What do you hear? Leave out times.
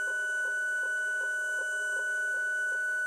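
The spindle of a home-built CNC milling machine whines at a steady pitch while an end mill cuts a nylon block.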